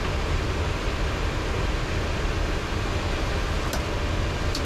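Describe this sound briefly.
Steady cockpit noise of a Boeing 737-800 taxiing: the low rumble of its CFM56 engines at idle thrust under a hiss of cockpit airflow.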